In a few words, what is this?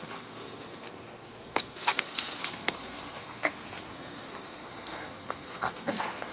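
dog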